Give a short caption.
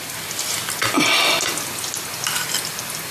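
Metal spoon spreading a thick crème fraîche sauce over a tortilla on a plate: faint wet squishing with a few light clicks of the spoon on the plate.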